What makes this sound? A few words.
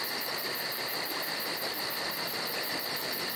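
insects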